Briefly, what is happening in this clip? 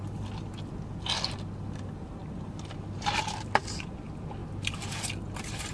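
Close-miked chewing and mouth sounds of a man eating fast food.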